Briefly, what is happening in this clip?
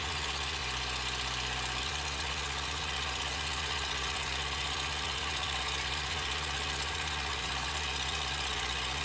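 Unmuffled John Deere 4D80 four-cylinder, non-turbocharged diesel power unit running steadily while driving an irrigation pump, with the pump's own noise mixed in. Heard up close, it is incredibly loud.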